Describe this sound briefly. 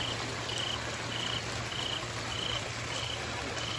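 Heavy storm rain and wind making a steady hiss.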